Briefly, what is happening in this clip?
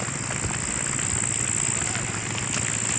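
Steady high-pitched chorus of night insects, with scattered clicks and rustling as a tent and its poles are handled.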